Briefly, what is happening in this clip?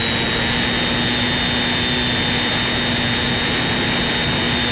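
Electric motor and propeller of an XK DHC-2 A600 RC plane, recorded up close by a camera on the plane: a loud, steady whine over a rushing noise.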